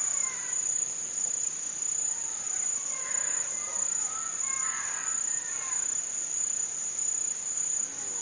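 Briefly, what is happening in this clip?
Insects chirring in a steady, high-pitched, rhythmically pulsing drone. Faint bird chirps sound now and then.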